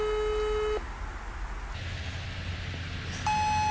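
Smartphone on speaker playing the ringback tone of an outgoing call that has not yet been answered: one steady low tone about a second long, then a pause, then a shorter, higher beep near the end.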